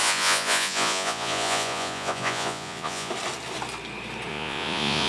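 Foil trading-card pack wrappers crinkling and a few light clicks as they are handled, fading about a second in. A low steady hum follows and grows louder near the end.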